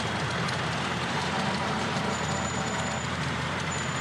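Kenworth cab-over heavy tow truck's diesel engine running steadily as the truck drives past.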